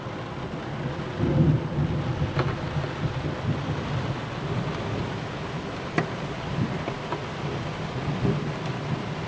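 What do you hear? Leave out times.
Steady rain, heard through a nearly closed roof window.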